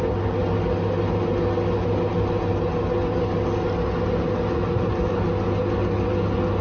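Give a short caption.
LG 7 kg front-loading washing machine on an interim spin, its drum turning at a steady speed with an even motor hum. The load is slightly unbalanced.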